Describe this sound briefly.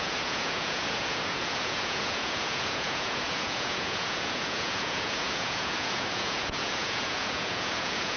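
Steady, even hiss of recording noise with nothing else on it, the sound of a blank stretch of old tape.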